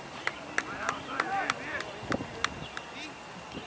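Distant shouting and calling voices on an outdoor football pitch, with scattered short, sharp clicks throughout.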